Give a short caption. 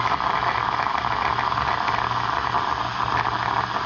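A scattering of sharp snips and clicks as green Cheongyang chili peppers are cut up with kitchen scissors.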